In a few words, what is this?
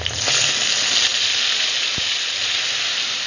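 mixer grinder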